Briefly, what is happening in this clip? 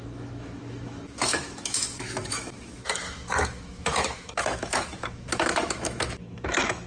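Dishes and kitchen utensils clattering as they are put away.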